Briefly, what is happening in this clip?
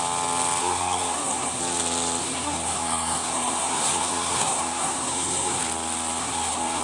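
Backpack brush cutter's small petrol engine running at high revs while cutting grass.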